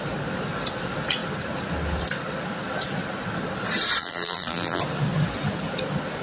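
A person slurping up a mouthful of stir-fried instant noodles: one loud, hissy slurp lasting about a second, starting about four seconds in. A few faint clicks come before it.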